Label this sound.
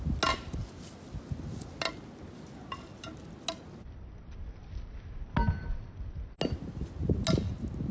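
axe hammering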